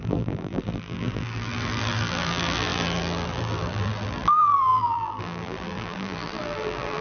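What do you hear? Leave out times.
Motorcycle escort engines passing along a road, with a police siren sounding over the traffic noise.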